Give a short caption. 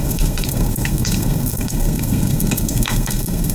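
Wood fire burning in a fireplace: a steady low rush of flame under frequent irregular sharp crackles and pops from the burning logs.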